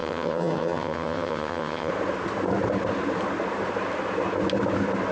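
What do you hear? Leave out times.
Distant fireworks shells bursting.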